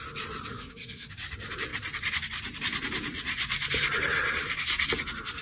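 Red colored pencil shading back and forth on brown kraft paper: a faint, quick scratching of short rubbing strokes, with one low thump near the end.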